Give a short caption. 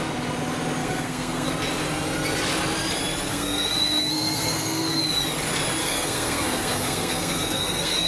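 Alexander Dennis Enviro200 bus heard from inside the saloon, pulling away with a loud, high turbo whine.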